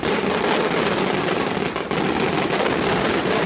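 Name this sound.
fireworks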